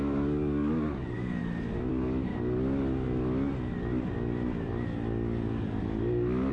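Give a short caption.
ATV engine running under way, its revs rising and falling over and over as the throttle is worked.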